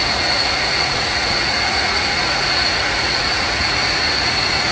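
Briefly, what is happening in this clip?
Carpet-cleaning spray wand hissing steadily as it mists solution onto the carpet, over the running extraction machine, with a constant high-pitched whine.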